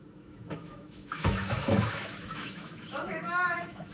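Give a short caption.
Kitchen faucet's pull-down sprayer running water into a stainless sink as dishes are rinsed.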